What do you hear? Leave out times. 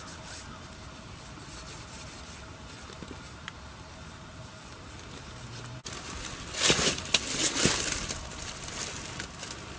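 Dry leaves and brush rustling in several short bursts over a faint steady hiss.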